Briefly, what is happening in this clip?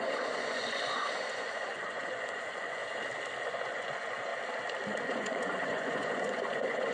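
Scuba diver breathing through a regulator underwater: a short hiss of inhalation through the demand valve.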